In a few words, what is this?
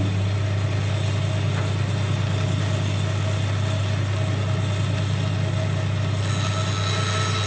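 bandsaw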